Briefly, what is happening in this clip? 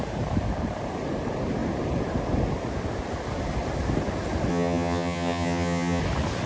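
Rough Baltic Sea surf breaking and washing up a sandy beach, a steady noisy wash of waves.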